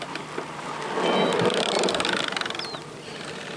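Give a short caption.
Road bicycle passing close by: its tyre noise swells and fades.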